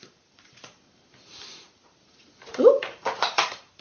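Paper flashcards being handled and swapped on a wooden table: faint clicks and a soft rustle, then near the end a brief rising voice sound and a quick run of light taps.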